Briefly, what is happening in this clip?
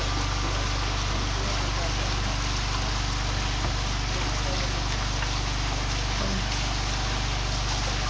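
Water jetting from a pipe outlet into a concrete fish pond: a steady splashing hiss over a low steady hum.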